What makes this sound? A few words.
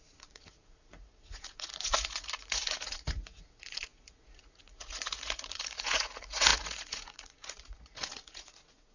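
card wrapper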